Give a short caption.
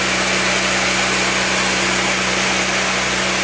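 Harbor Freight portable generator's small engine running steadily, its note shifting slightly a couple of times. It is barely loaded by the idle 220 V TIG welder plugged into it.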